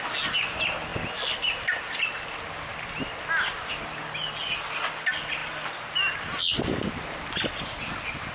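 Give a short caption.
Black-bellied whistling ducks calling.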